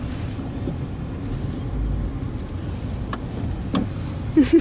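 Steady low rumble of a car cabin. A sharp click comes about four seconds in, and two short, loud pitched vocal sounds near the end.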